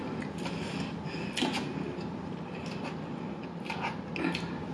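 Eating sounds: a plastic fork picking at salad in a foam takeout container and crunchy chewing, heard as a few short crisp crunches and clicks over a steady low hum.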